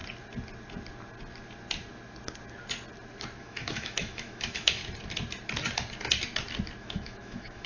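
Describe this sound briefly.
Irregular clicking of a computer keyboard and mouse, over a faint steady hum.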